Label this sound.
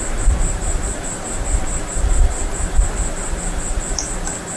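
chirping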